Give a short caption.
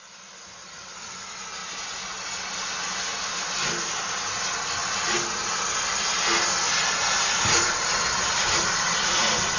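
Sound of a steam train laid over the slideshow: hissing steam with a rhythmic beat of chuffs and rail clicks.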